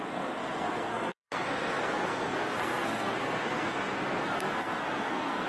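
Steady rush of a shallow river running over stones. The sound drops out completely for an instant about one and a half seconds in.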